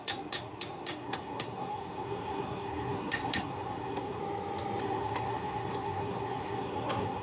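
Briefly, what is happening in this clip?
Small hammer striking a John Deere B connecting rod held in a steel vise, knocking out the old babbitt bearing metal.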